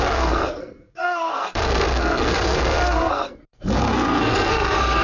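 Monster growling and roaring in three long, loud bursts with a deep rumble, broken by short pauses about a second in and shortly before the fourth second. A higher held cry rides over the last burst.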